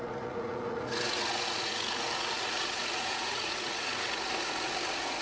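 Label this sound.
drill press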